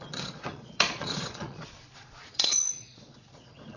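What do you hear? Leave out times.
Ratchet spanner clicking and metal tool clinks while adjusting the track rod end on a lawn tractor's front steering.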